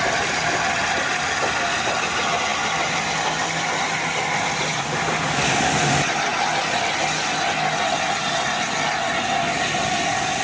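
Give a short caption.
An LNER A4 Pacific three-cylinder steam locomotive hauls a passenger train past under steam.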